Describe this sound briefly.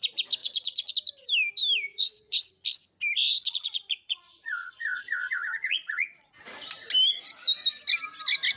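White-rumped shama (murai batu) singing.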